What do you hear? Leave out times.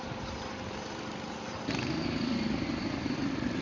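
Concrete pump truck's engine running steadily.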